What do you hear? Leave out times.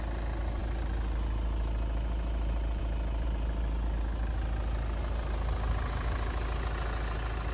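Hyundai Tucson's CRDi four-cylinder diesel engine idling steadily with the bonnet open.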